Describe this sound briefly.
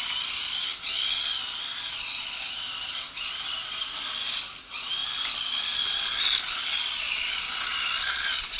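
Small electric motor and gears of an LDR/C Skyline GT-R radio-controlled drift car whining, rising and falling in pitch with the throttle, with brief dips where it lets off.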